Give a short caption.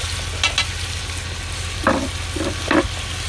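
Meat sizzling as it fries in a black cauldron over a wood fire, a steady hiss throughout. Scattered sharp clicks and knocks come as the meat is stirred with a long wooden spoon.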